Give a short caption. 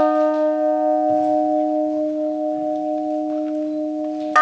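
New bronze church bell.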